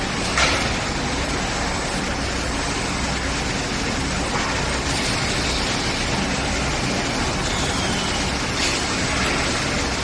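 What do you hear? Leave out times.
Steady noise of a rock wool production line's machinery running on the factory floor.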